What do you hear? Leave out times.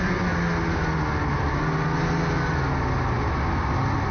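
Snowmobile engine running at speed.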